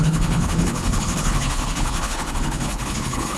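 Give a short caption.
Colored pencil scratching faintly and steadily on toned paper in repeated shading strokes, laying down dark pigment.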